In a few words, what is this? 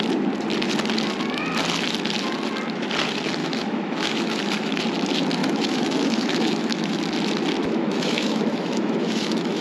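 crackling noise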